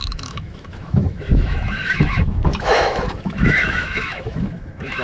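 Wind buffeting the microphone and water slapping against a small boat's hull, heard as irregular low thumps and rumble, with a few short rushing noises partway through.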